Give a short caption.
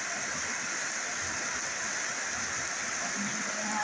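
Steady rain falling on corrugated metal roofs, an even hiss at a constant level.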